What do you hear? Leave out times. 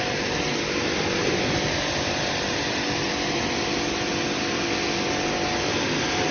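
Electric pressure washer running steadily, its water jet hissing as it sprays a motorcycle and the wet concrete beneath it, with a faint hum from the pump motor.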